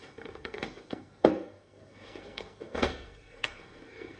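Gloved hands handling and tapping a cardboard box, with scattered light knocks and rubbing and a sharp thump about a second in, another about two and a half seconds in.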